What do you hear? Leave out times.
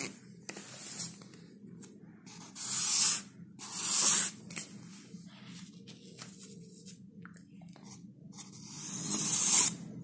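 Handling noise: several short bursts of dry scraping and rustling as soft pastel sticks are picked out of their foam-lined tray.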